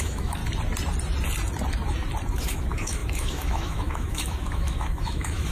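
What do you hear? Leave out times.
Baby macaque biting and chewing a strawberry: many small wet clicks and smacks of mouth and fruit, over a steady low hum.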